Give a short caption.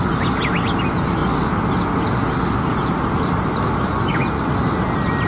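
Steady low outdoor rush by a river, with faint, short chirps from small birds scattered throughout.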